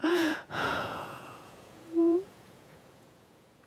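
A woman sighs: a breathy exhale that fades over about a second, then a short, low hummed "mm" about two seconds in.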